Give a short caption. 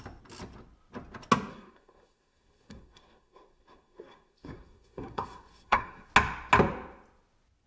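Ratchet wrench clicking in short strokes on the bolts of a VW Golf's rear shock absorber.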